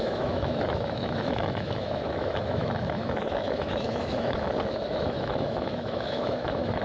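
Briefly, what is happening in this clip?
A Plarail toy train running on plastic track: its small motor and plastic wheels make a steady rattling rumble, with occasional sharp clicks.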